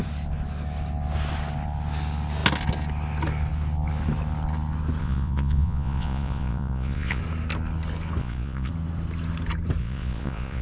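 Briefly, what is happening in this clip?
Sea water slapping and lapping against the tubes of a small inflatable boat, an Excel Vanguard 365, as it drifts, with scattered small knocks and a steady low drone underneath.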